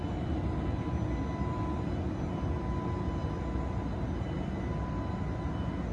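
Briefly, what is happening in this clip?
JR Freight EH500 electric locomotive's running sound swelling to a loud steady whirring roar.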